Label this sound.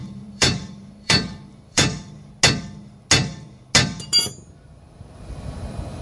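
hammer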